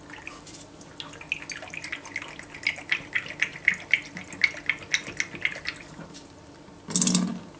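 Descaling acid sloshing and draining out of a gas boiler's plate heat exchanger into a bucket as it is shaken. It makes a quick run of splashes and gurgles, about four a second, with a louder burst of noise near the end.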